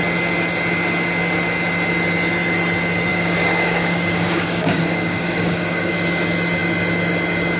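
Steady electrical hum with a thin high whine and a light hiss, broken once by a short click about four and a half seconds in.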